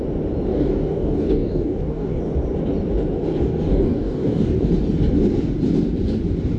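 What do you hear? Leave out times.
R160 New York City subway car running through a tunnel, heard from inside the car: a loud, steady rumble of steel wheels on rail, with many sharp clicks throughout.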